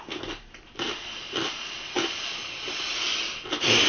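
Chewing a mouthful of crispy pizza crust: soft, faint crunches roughly every two-thirds of a second.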